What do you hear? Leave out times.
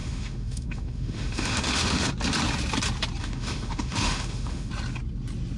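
Close-up eating sounds: scraping and chewing with many small clicks, over a steady low hum inside the car.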